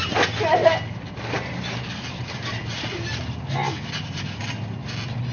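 Trampoline mat and springs thumping and creaking irregularly as people wrestle and fall on it, with short vocal cries about half a second to half a second in, over a steady low hum.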